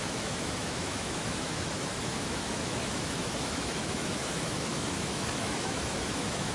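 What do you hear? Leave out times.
Ravana Falls in flood, a heavy torrent of muddy water crashing down the rock steps: a steady, dense rush of water at every pitch.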